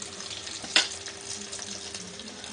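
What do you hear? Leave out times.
Crumb-coated bhetki fish chops deep-frying in hot oil in a wok.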